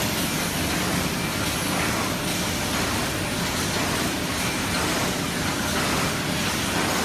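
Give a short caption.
Automatic folder gluer for corrugated cartons running, a steady mechanical hum as cardboard blanks feed through its folding section.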